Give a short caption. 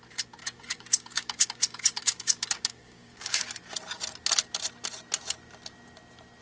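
Hook-up wires being handled and routed inside a metal amplifier chassis.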